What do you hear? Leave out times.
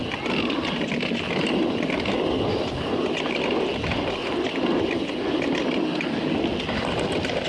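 Guerrilla Gravity MegaTrail mountain bike descending dirt singletrack at speed: a steady rush of tyres on dirt and air past the microphone, with the bike rattling and clicking over roots and bumps.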